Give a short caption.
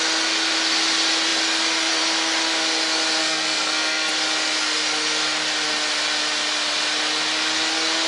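A loud, steady, fan-like whine of electric railway equipment over a hiss.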